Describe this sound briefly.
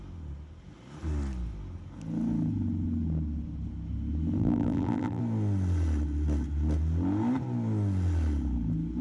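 A Hyundai Sonata's 2.5-litre four-cylinder engine is revved repeatedly through an exhaust with the resonator removed and a vacuum-operated valve fitted.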